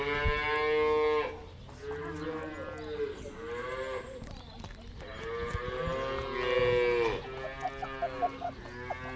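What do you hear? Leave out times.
Cattle mooing: a series of long moos, one after another.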